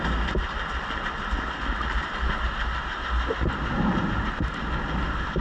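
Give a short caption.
Underwater ambience heard through a camera housing on a deep wreck dive.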